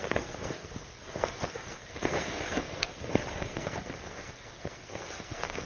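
Printed fabric rustling and scuffing as a sewn fabric dog bed is turned right side out and its corners are pushed out by hand, in irregular soft rustles.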